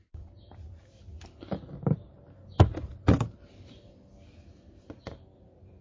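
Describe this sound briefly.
Plastic fuse box cover under the dashboard of a 2016 Dacia Duster being unclipped and pulled off by hand: a series of sharp plastic clicks and knocks.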